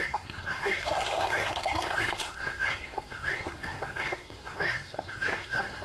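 Hands swishing and splashing mushrooms in a steel basin of water, with domestic fowl calling repeatedly.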